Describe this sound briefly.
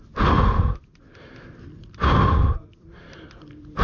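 A person breathing deeply and deliberately.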